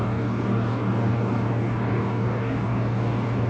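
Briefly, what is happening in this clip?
Sonalika DI 750 III tractor's diesel engine running steadily under load, driving a rotavator through the soil: a constant low drone.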